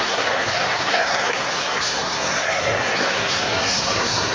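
Basketball game sounds: a ball bouncing on the court amid indistinct voices, with short high squeaks scattered through.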